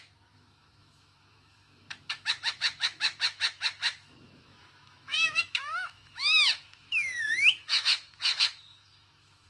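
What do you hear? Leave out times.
Green parakeet calling with whistled, swooping screeches.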